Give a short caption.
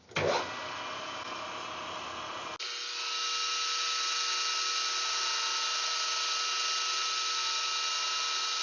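Manual lathe cutting the outside diameter of a heavy-wall tube: a steady cutting hiss with a held whine.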